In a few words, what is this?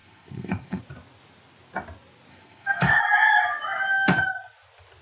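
rooster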